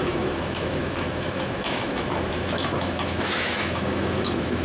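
Scattered faint metallic ticks of lock-picking tools, a tension wrench and a hook pick, going into the keyway of a five-pin euro cylinder, with a brief scrape just past halfway and one sharper tick a moment later.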